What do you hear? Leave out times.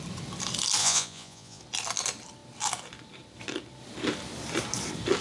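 Close-miked crunching and chewing of a crispy fried wonton, sharp bites and crackles scattered through.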